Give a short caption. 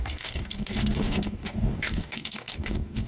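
Hand tools and metal engine parts being handled: irregular clicks, light knocks and rattles.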